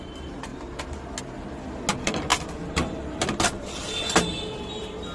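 Busy street background with a steady low traffic rumble, and a quick run of sharp clicks and knocks about one and a half to three and a half seconds in.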